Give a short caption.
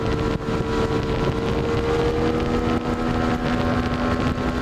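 Outboard motor of a 19-foot Carolina Skiff running at speed, with a steady rush of wind and water underneath.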